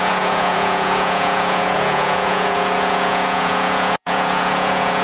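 Arena goal horn blaring steadily after a home goal, a held chord of several tones over a loudly cheering crowd. The audio cuts out for a split second about three and a half seconds in.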